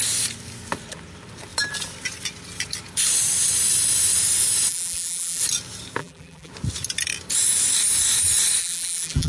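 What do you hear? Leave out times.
Aerosol spray-paint cans hissing in repeated bursts as paint is sprayed onto the water surface of a hydro-dip tank to build up the colour film.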